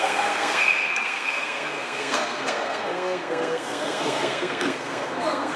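Ice hockey arena din: many spectators and players talking and calling out at once in a large echoing rink, with a few sharp knocks.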